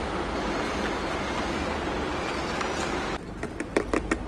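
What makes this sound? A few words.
envelope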